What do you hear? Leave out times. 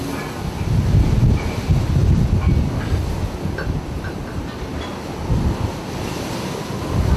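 Storm at sea: a loud, steady roar of wind and breaking waves.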